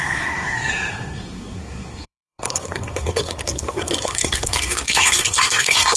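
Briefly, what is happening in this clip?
Fresh coconut water poured from a green coconut into a ceramic bowl.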